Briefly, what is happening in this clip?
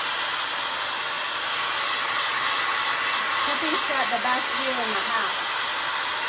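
Handheld hair dryer running steadily.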